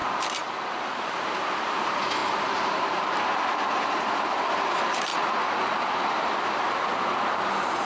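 A CFL Z2 (Class 2000) electric multiple unit approaching a station, heard as a steady rolling rumble that grows slightly louder over the first few seconds. A few brief high-pitched chirps sound over it.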